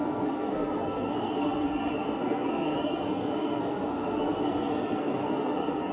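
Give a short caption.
A 1/16-scale remote-control Leguan bridge-layer tank model running, with a steady mechanical drone and a faint high whine that wavers in pitch.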